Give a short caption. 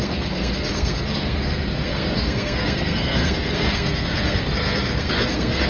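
Colored pencil scratching on coloring-book paper in quick back-and-forth shading strokes.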